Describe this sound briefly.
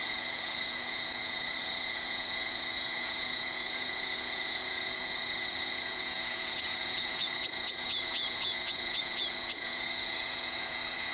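Steady night chorus of insects and frogs with several unchanging high-pitched drones. Late on comes a short run of about a dozen quick high chirps.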